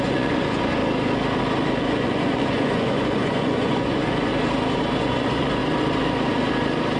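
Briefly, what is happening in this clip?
Poulan PXT12538 lawn tractor's 12.5 hp engine running steadily as the tractor drives along pavement.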